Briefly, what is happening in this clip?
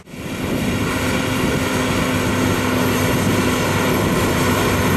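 Diesel engines of New Holland farm tractors running under load while pulling reversible mounted ploughs, in several clips cut together.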